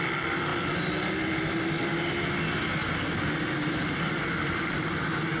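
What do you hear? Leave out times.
Motorcycle engine heard from an onboard camera, revving up and down over and over as the bike accelerates and slows through a run of corners, with steady wind and road noise.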